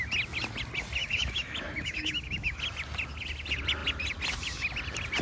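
A group of four-week-old wild ducklings peeping constantly. Many short, high peeps rise and fall and overlap, several to the second.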